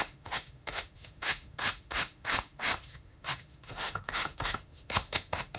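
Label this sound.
paint application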